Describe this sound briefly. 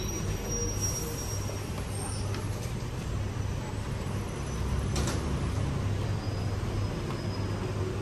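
Steady road-traffic rumble from a busy city street.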